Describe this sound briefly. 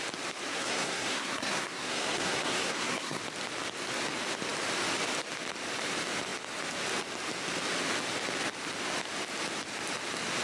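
Steady rain falling, a dense patter of drops.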